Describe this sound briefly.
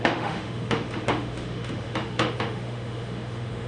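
Metal spatulas chopping and scraping ice cream on the steel cold plate of a rolled-ice-cream machine.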